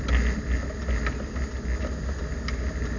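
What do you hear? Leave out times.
Steady low rumble of a slow-moving car's engine and tyres heard from inside the cabin, with a few faint irregular ticks.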